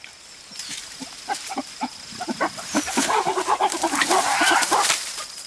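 Silverback gorilla's intimidation display: a run of short calls and pops that comes faster and louder, building to a dense, loud outburst in the second half before it dies away.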